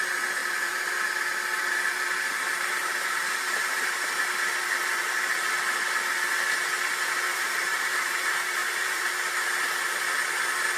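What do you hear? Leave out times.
Steady electric fan whir from a Ryobi 1000 W power inverter and the humidifier running on it under load.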